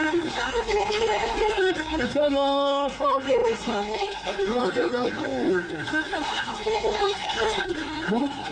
Botanic Gardens, Durban, NoMashizolo traditional street busker
NoMashizolo traditional street busker in Durban KwaZulu Natal
Berea, South Africa, April 2009